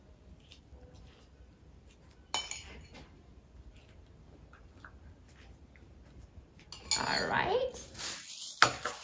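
A spoon clinking and tapping lightly against a bowl as sauce is spooned onto raw sliced beef, with one sharper clink about two seconds in and louder handling noise near the end.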